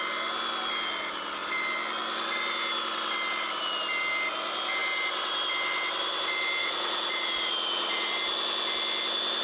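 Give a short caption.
Radio-controlled model trucks' sound modules playing diesel engine sound, with a high whine that rises and falls with the throttle.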